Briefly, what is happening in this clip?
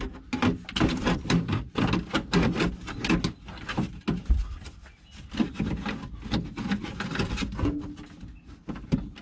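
Handling noise from an EcoFlow Wave portable air conditioner and its ribbed plastic exhaust hose: irregular knocks, thunks and rubbing as the unit is shifted on the wooden floor and the hose is worked onto its floor fitting.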